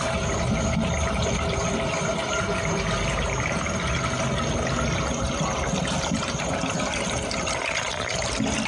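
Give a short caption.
Water running steadily through a reef aquarium's Eshopps Eclipse S overflow box and drain plumbing, with the return pump at full flow.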